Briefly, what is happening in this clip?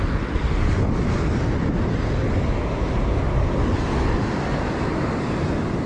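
Small surf waves breaking and washing up the beach, mixed with wind buffeting the microphone, at a steady level.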